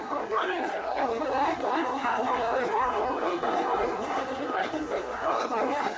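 Many people talking at once: a steady babble of overlapping adult voices from a crowd on foot.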